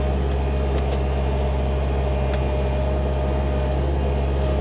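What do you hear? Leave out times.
Gehl 4625SX skid steer's diesel engine running steadily: a constant low drone with scattered faint ticks.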